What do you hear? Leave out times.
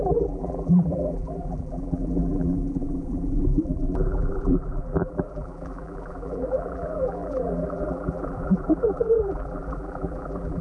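Muffled underwater sound picked up by a submerged camera: a steady low rumble of water moving and bubbling, with faint wavering tones drifting through it.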